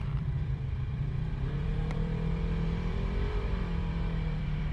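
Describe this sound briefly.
A side-by-side UTV's engine running under way on a muddy trail, its pitch rising and falling over and over as the driver works the throttle.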